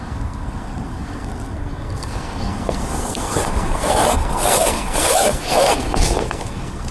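Water splashing and streaming off a landing net as a skimmer bream is netted and lifted from the lake, followed by a run of rasping strokes about two a second and a thump near the end.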